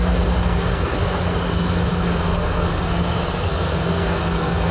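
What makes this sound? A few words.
train, siren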